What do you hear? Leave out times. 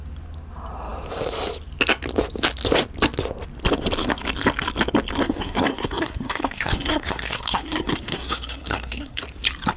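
Close-miked eating of spicy budae-jjigae: wet, crunchy chewing of noodles and mushrooms with clicking mouth sounds throughout.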